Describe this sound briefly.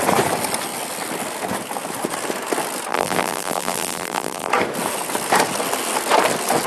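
Downhill mountain bike riding fast over rocky dirt singletrack, heard from a helmet-mounted camera: a steady rush of tyres on dirt and gravel with frequent sharp knocks and rattles as the bike hits rocks.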